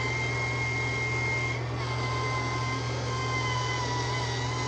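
Electric spinning facial cleansing brush running against a soapy face: a steady high motor whine over a low hum, its pitch wavering slightly as the brush head is pressed to the skin.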